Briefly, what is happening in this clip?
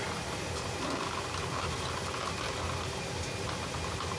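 Scattered light clicks and rustles of electrical wires being pushed and tucked into a junction box by hand, over a steady low hum.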